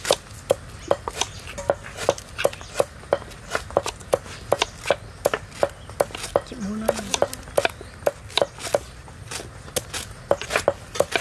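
Kitchen knife cutting shallots on a thick wooden chopping block: a steady string of sharp knocks, about three a second, as the blade goes through and strikes the wood.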